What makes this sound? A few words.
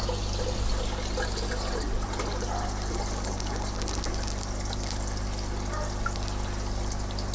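dripping water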